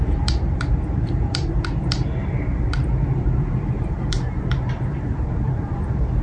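Irregular sharp clicks and taps from hands handling a Feiyu Vlog Pocket 2 phone gimbal and the phone mounted on it, about eight over five seconds, over a steady low room hum.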